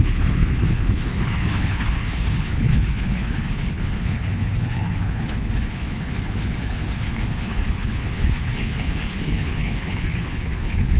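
City street ambience: a steady low rumble of road traffic with a faint hiss above it.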